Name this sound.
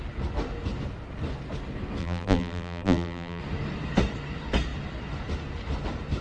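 train wheels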